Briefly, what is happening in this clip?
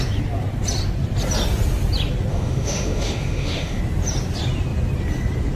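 Small birds chirping over and over in short, high, falling calls, over a steady low background hum.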